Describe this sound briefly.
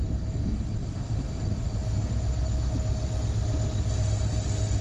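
Passenger train hauled by a WDP4D diesel-electric locomotive running at speed, heard from an open coach doorway: a loud, steady low roar from the locomotive with rushing wind and wheel-on-rail noise.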